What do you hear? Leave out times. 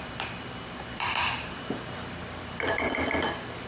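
Copper measuring cup clinking against a glass flour jar and its lid while cake flour is scooped out.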